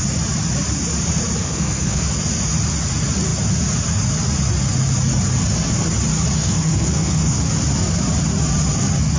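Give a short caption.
Steady, high-pitched insect chorus droning without a break, over a low steady rumble.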